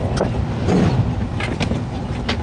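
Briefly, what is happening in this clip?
Corded angle grinder cutting through metal tubing.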